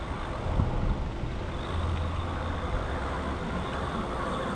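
Steady road-vehicle noise: a low rumble with a hiss over it, with no single clear event.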